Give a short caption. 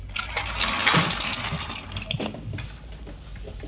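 A child handling small objects: a run of light clicks and ticks.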